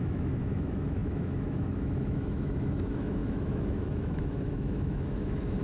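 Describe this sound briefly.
A car driving, with a steady rumble of road and engine noise.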